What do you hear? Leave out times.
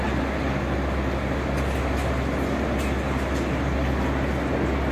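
Steady low rumble with an even background noise over it, unchanging throughout, with a few faint ticks.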